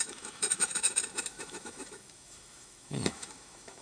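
Scratcher tool rubbing the latex coating off a scratch-off lottery ticket in quick, faint short strokes, stopping about two seconds in.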